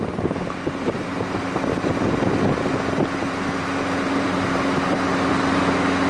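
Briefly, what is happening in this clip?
Car engine and road noise while driving.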